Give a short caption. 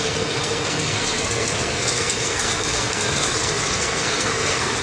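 Commercial hot-air popcorn machine running: a steady hum of motors and blower with rushing air.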